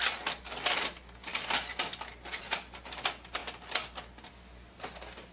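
Plastic paper tray of a Brother MFC-J5920DW printer being handled and slid out, a quick run of clicks and knocks that thins out near the end.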